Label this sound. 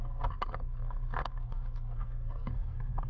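outboard motor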